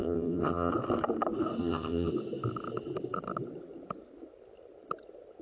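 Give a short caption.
Scuba diver's breathing heard underwater.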